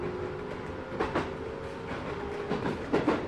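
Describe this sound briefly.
Hokuso 7300 series electric train heard from inside the car. Its Toyo late-type GTO-VVVF inverter whines in rising, stepped tones as it accelerates away from a station.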